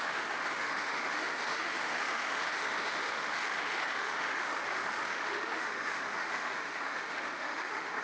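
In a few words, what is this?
applause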